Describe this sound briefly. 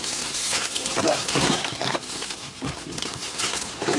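Footsteps and scuffs of a hiker climbing a rocky, dusty trail.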